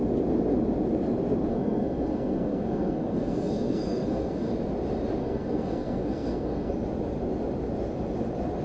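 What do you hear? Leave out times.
MBTA Orange Line Hawker Siddeley 01200 series subway train running on the rails.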